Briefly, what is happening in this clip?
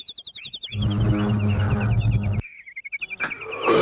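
Birds chirping in rapid, repeated short calls.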